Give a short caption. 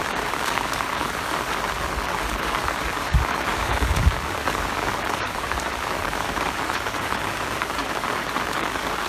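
Steady rain falling on a wet, muddy field: an even hiss. A few dull low thumps stand out.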